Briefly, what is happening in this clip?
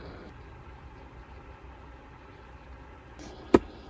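Barocook flameless heating pack reacting with water in the base of a flameless cooker, a steady low hissing rumble as steam escapes around the lid: the reaction is running hot.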